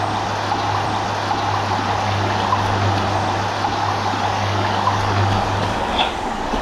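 A creek running steadily, an even rushing trickle of water, with a faint low hum underneath that stops about six seconds in.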